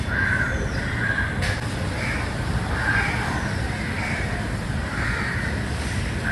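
A series of short, harsh animal calls repeating about once a second, over a steady low background rumble.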